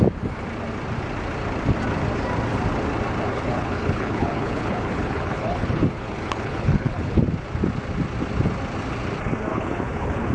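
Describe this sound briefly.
Indistinct conversation heard from a distance over a steady low rumble of a running vehicle engine.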